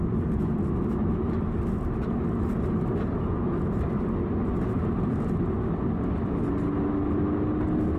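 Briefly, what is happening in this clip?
Subaru BRZ's 2.0-litre flat-four engine and road noise heard from inside the cabin, cruising steadily at moderate throttle.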